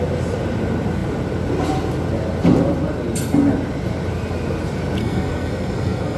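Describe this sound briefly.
Steady low room hum with a few sharp clinks of a metal fork and spoon against dinner plates.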